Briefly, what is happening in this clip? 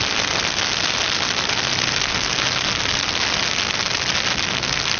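Steady rain falling on wet pavement: an even, unbroken hiss.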